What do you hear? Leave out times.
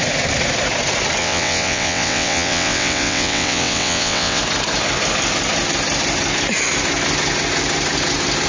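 Diesel truck engine idling steadily.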